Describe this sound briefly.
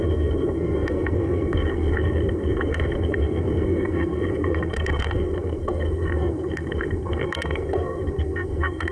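Bicycle rolling along a rough, patched tarmac lane, heard through a camera mounted on the bike: a steady rumble of tyre and road noise with frequent short rattles and clicks as it goes over bumps.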